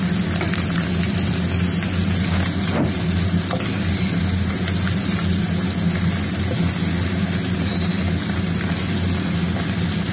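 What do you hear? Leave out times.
Besan-battered stuffed green chillies deep-frying in hot oil in a frying pan: steady sizzling and crackling over a low steady hum.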